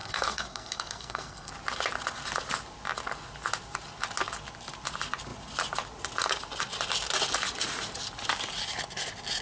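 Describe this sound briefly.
Origami paper being folded and creased by hand, crinkling and rustling in short irregular crackles as the flap is pressed flat.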